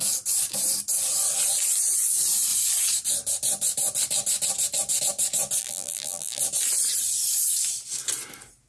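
Extremely fine aluminum oxide sandpaper rubbed by hand in quick back-and-forth strokes, about four a second, over the metal mating surface of a Linn LP12 outer platter, taking off oxidation spots left by finger oil. The strokes stop near the end.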